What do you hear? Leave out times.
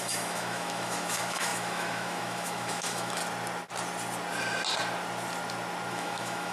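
A few short metallic clicks as steel miter spring clamps are spread with their pliers and set onto the glued mitered corners of a wooden picture frame, over a steady low hum.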